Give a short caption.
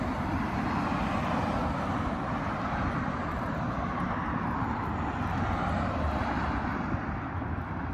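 Busy road traffic: a steady wash of passing cars and tyre noise that swells and fades in slow waves.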